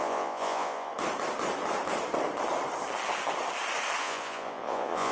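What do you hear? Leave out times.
Street fireworks going off all around: a dense crackling and hissing din of firecrackers and rockets with frequent sharp bangs.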